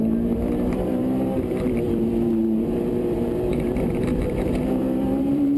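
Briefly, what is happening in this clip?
Honda S2000's four-cylinder engine heard from inside the cabin under hard track driving.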